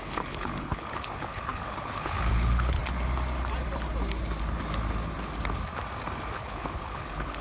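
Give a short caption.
Hoofbeats of ridden horses on a dirt farm track, an irregular run of sharp clicks.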